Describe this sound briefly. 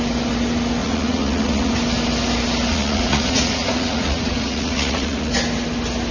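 Multi-point steel grating welding machine running.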